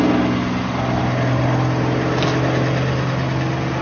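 Allison V-1710 V-12 engine of an Ilyushin IL-2 Sturmovik in flight, a steady droning hum.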